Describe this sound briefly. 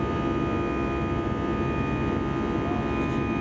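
Airbus A320 jet engines and rushing air heard from inside the passenger cabin during climb: a steady, loud roar with a constant thin whine over it.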